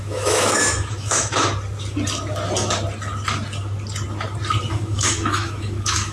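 Eating with bare hands: fried chicken and rice squishing between the fingers and against a plate, with mouth smacks and chewing, and a louder smack about half a second in. A low steady hum runs underneath.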